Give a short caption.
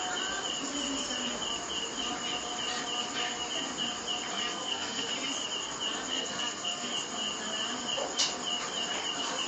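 Insect chirping, cricket-like: a steady high trill in a fast, even pulse that never stops.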